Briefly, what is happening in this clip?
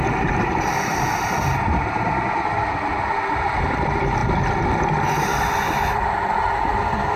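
Underwater rumble heard through a dive camera's housing.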